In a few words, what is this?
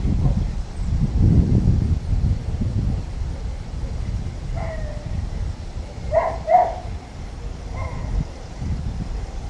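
animal call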